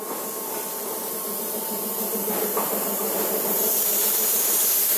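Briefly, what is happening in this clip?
Sri Lanka Railways Class M4 diesel-electric locomotive drawing up alongside.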